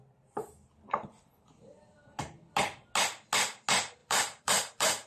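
Hammer driving a nail into a palochina (pine) board: a few light setting taps, then from about midway a steady run of about ten strikes, nearly three a second.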